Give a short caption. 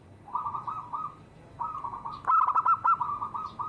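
Zebra doves cooing.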